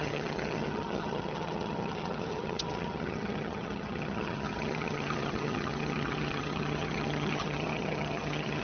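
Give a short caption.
Tractor engine idling steadily.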